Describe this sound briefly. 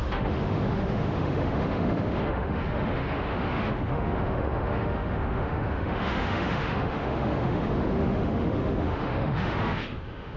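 Loud wind buffeting on a camera microphone from the airflow of a skydiver flying under an open parachute canopy.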